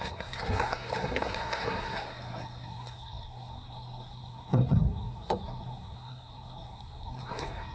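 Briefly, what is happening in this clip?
Water splashing as a hooked catfish thrashes at the side of the boat.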